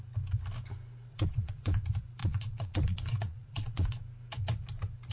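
Computer keyboard typing: irregular keystrokes clicking in quick runs, over a steady low hum.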